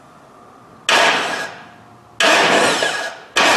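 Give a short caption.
Starter motor of a 1999 Chevy Suburban's 5.7 (350) small-block V8 bumped about twenty times with a remote starter button.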